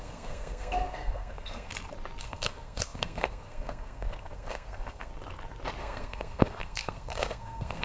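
Close-miked mouth sounds of a person eating: chewing and biting, with many short crunchy, wet clicks.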